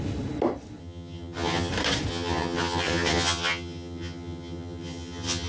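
Hands pressing a sticker onto a small folded paper card case, the paper rustling and crackling under the fingers, with a sharp tap about half a second in and another near the end.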